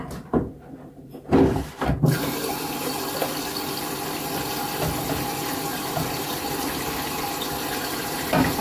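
Whirlpool FreshCare+ washing machine taking in water early in the wash: a few knocks, then water rushes in suddenly and runs steadily. Near the end a couple of knocks come and the rush drops to a quieter flow.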